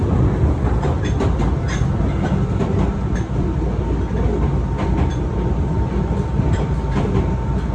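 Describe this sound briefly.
A Hankyu commuter train running, heard from inside the car: a steady rumble of wheels on rail, broken by irregular clicks over rail joints.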